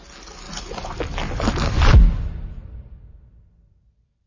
Spinning Book Closes
book closes with theatrical page flipping
book, book-close, impact, page, paper, thud, turning, wood